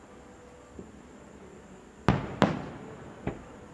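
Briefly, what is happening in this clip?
Aerial firework shells bursting.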